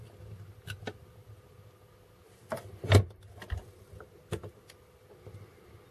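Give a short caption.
Plastic parts of a desoldering gun's housing being handled and fitted together: irregular clicks, taps and knocks of plastic, a few of them sharper, over a faint steady hum.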